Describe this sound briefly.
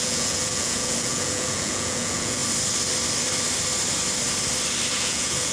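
Steady mechanical drone of running machinery, a constant hiss with several fixed whining tones.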